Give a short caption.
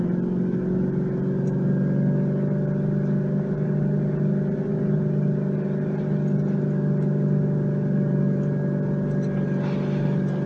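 A 4WD's engine running steadily as it drives slowly along a dirt track, heard from inside the cab, its drone shifting a little in pitch.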